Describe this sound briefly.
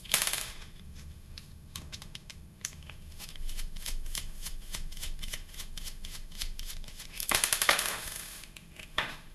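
Small screwdriver turning out the tiny screws of a copper-clad plate: many faint ticks and small metal scrapes.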